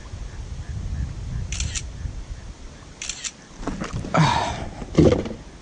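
Phone camera shutter sound twice, each a quick double click, over low wind rumble on the microphone. About three and a half seconds in come louder knocks and rustles of handling.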